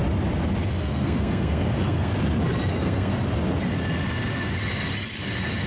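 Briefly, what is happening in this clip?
FYRA passenger train's coaches rolling past and pulling away out of the station: a steady rumble of wheels on rail with a high, thin wheel squeal that carries on as the train draws off.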